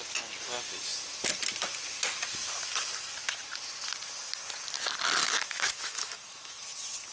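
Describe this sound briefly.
Metal clanking and rattling as a wire dog-cage door and a truck's animal compartment door are shut and latched.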